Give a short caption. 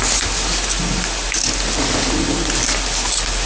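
Small knife cutting and scraping the bark of a green willow stick being carved into a whistle: faint, irregular snicks and clicks of the blade.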